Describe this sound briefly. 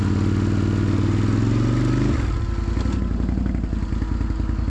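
Can-Am ATV's Rotax V-twin engine running, heard from the rider's seat.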